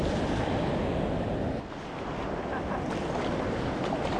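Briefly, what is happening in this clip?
Ocean surf breaking over a shallow reef and water washing around, with wind buffeting the action-camera microphone; steady throughout.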